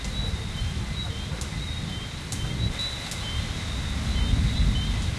Crickets Rain and Thunder
Field recording of rain crickets and some thunder in the country